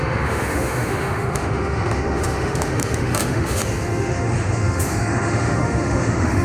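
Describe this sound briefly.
Boeing 737 jet airliner on landing approach, its engine noise growing steadily louder as it comes nearly overhead.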